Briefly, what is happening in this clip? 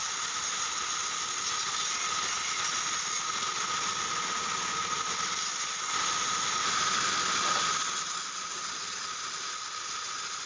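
Belt-driven vertical band saw running, its blade cutting lengthwise through an old weathered board, with a steady high whine.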